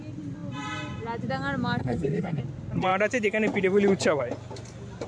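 A vehicle horn sounds once, a steady tone lasting under a second, about half a second in, over the running engine of a passing vehicle in street traffic.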